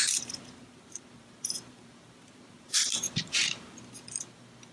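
Small metal clicks and clinks of jewelry pliers gripping and working a metal jump ring to fit a lobster claw clasp: a short cluster at the start, a faint click later, and two more clusters about three seconds in.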